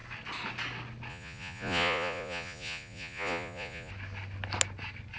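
Pekingese dog panting with its tongue out, in a few rough breaths. A sharp click comes late on, and a quick run of sharp clicks, the loudest sounds, comes at the very end.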